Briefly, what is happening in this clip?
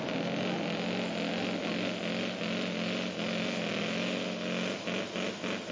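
Iveco V8 truck-pulling engine running hard under the load of a weight sled.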